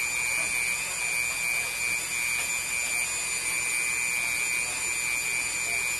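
Handheld Dremel rotary tool running at constant speed with a steady whine, its bit worked against the blade of an old pocket knife to clean it.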